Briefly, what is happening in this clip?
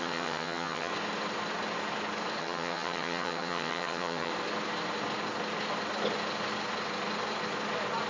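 Steady hum of a standing low-floor articulated tram's onboard equipment at rest, an even drone with a few faint steady tones running through it.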